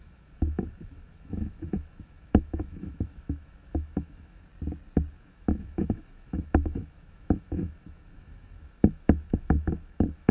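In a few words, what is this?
kayak hull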